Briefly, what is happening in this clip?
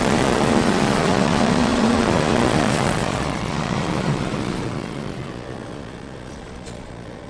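Autocar ACX McNeilus rear-load garbage truck working.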